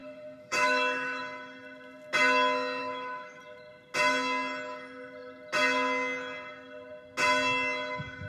Soundscapes > Other
St Peters Church, Kinver - Distant Tolling Bell
Bells tolling in a village church, England, UK.
church, england